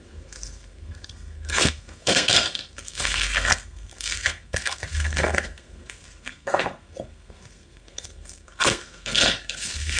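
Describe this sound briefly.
Hands crumbling and tearing a crumbly, sand-like slime and handling small plastic tubs of slime. The sound is irregular crackly tearing and crunching in quick, uneven bursts, with a few sharp clicks.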